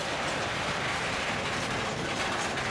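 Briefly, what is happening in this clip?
Empty hopper wagons of a gravel train rolling past close by: a steady rumble of steel wheels with clickety-clack over the rail joints.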